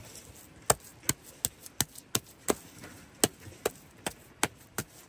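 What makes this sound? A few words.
knocking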